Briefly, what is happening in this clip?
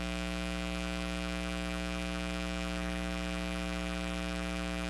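Steady electrical hum: a low drone made of several fixed pitches that never rise or fall.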